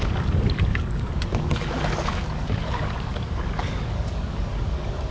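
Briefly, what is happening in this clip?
Canoe paddle strokes splashing in choppy water, with wind buffeting the microphone as a steady low rumble.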